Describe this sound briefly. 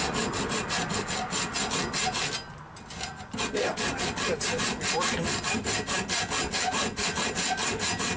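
Hacksaw cutting steel held in a bench vise, in quick, even back-and-forth strokes.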